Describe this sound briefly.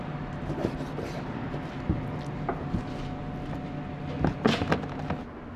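Kitchen knife cutting raw chicken thigh on a plastic cutting board.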